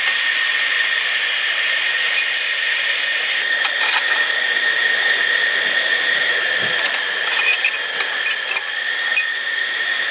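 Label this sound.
steam locomotive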